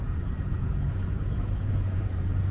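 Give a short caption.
Steady low rumble of city traffic.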